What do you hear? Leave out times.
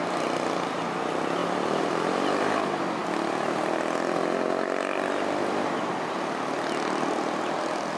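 Steady road traffic noise at a busy junction.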